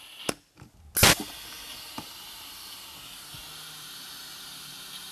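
Compressed air hissing steadily through a locking air chuck and flow meter during a flow test. About half a second in there is a short, sharp blast of air, after which the hiss holds even as air flows out of the rig.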